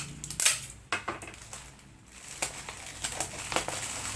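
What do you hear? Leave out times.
Plastic bubble wrap and a bubble mailer crinkling and rustling as they are handled and folded around a small parcel, with many sharp little crackles and brief pauses.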